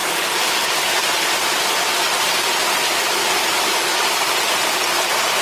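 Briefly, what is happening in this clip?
Steady rain falling on garden trees and roofs: an even, unbroken hiss.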